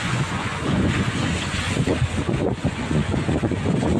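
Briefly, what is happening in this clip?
Wind buffeting the microphone over a steady rushing noise.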